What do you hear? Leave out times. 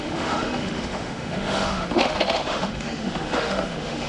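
Cyclocross bike rolling over rough race-course ground: a steady rush of wind and rolling noise with irregular rattles and knocks from the bike.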